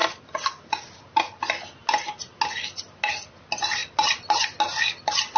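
Steel spoon knocking and scraping against a steel bowl, about three quick metallic clinks a second, each with a short ring, as soaked semolina is scooped out into a mixer-grinder jar.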